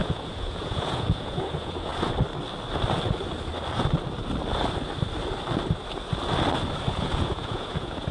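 Wind buffeting a helmet or body camera's microphone while gliding down groomed corduroy snow at about 14 mph, with the rumble of sliding on the snow and irregular light knocks, a couple of them louder past the middle.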